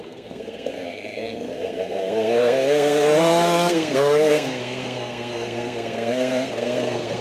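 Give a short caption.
Motorcycle engines revving hard and rising in pitch through the gears, one run after another, dropping back between them as the bikes lap the track.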